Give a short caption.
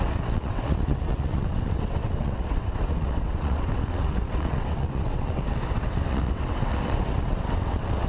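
Motorcycle riding at road speed, heard from a helmet-mounted camera: a steady deep rumble of wind on the microphone over the running engine.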